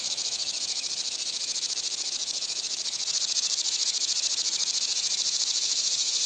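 Crickets chirping in a steady, high, rapidly pulsing night-time chorus.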